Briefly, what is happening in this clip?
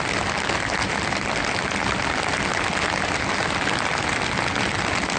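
Steady rain falling on the water of a canal.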